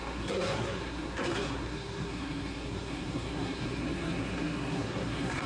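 Steady electrical hum with a couple of short knocks about a half and one and a half seconds in.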